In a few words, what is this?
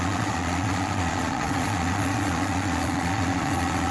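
washing machine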